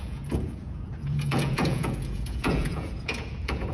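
Camper tent poles being unclipped and slid out of their fittings: a handful of sharp, irregular knocks and clicks.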